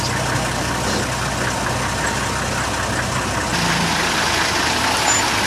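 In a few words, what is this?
vehicle engine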